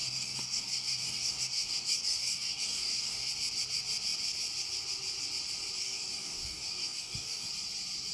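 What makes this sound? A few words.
cicada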